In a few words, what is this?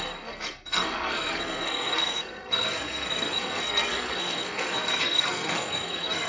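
alarm clock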